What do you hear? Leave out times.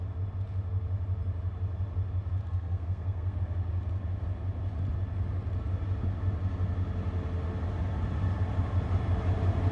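Diesel locomotive hauling an oil tank-wagon train into a station.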